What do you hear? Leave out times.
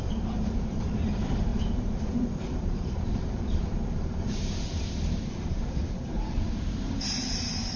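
JR 103 series (3550 subseries) electric train standing at a platform, its onboard equipment giving a steady low hum.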